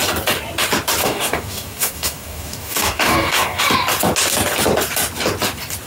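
Tarot cards being handled and shuffled by hand: faint, irregular card flicks, taps and rustles.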